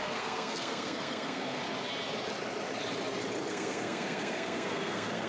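Class 66 diesel locomotive's two-stroke V12 engine running steadily, then the sound cuts off suddenly near the end.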